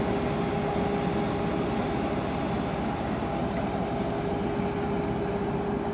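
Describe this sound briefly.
A motor vessel's engine drones with a steady, constant hum over wind and lapping river water.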